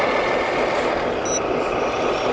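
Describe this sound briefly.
Radio-controlled model trucks and a model wheel loader working sand.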